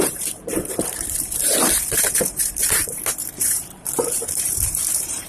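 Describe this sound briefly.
Clear plastic wrapping being slit with a kitchen knife and pulled off a glass pan lid: an irregular run of crinkling, tearing rustles and crackles.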